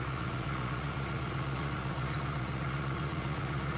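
Wide-beam canal boat's engine idling with a steady low hum, heard from the canopied helm.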